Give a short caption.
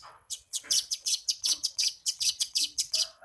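Long-tailed shrike (cendet) singing without pause, a rapid stream of sharp, varied notes packed with mimicked calls.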